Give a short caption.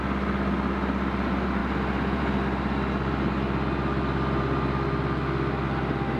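Kubota MX5400 tractor's diesel engine running steadily as it grades loose dirt with a rear land plane and pushes soil into a pile with its front loader.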